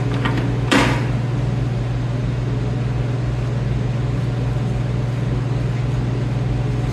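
A steady low hum from a running machine or fan, with one sharp knock about half a second in.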